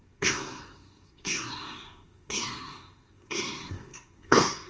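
Gunshots imitated with the mouth, five short hissing bursts about one a second, the first and last the loudest.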